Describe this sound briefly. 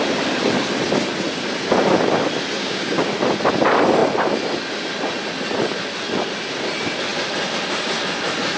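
Freight cars of a long train rolling past close by: covered hoppers, gondolas and tank cars clattering over the rail joints, with bouts of wheel squeal.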